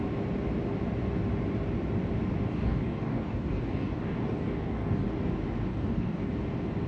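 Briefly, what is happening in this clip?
Steady roar of jet engines and rushing air heard inside the cabin of an Airbus A320-family airliner on approach, with a steady engine hum underneath.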